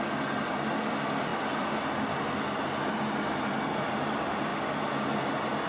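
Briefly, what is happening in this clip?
US Air Force C-17 Globemaster III's four turbofan engines running at taxi power: a steady jet roar with a high whine held throughout.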